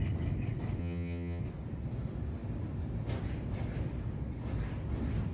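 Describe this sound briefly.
A freight train passing close on the adjacent track, heard from a moving train: a continuous heavy rumble of locomotive and wagon wheels on the rails.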